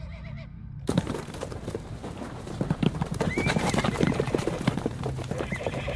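Hoofbeats of several horses galloping, starting suddenly about a second in and running on as a rapid clatter, with a horse whinnying midway.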